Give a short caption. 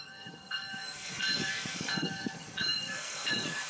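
GO Transit bilevel commuter train rolling in along the platform, its cars rumbling and hissing past.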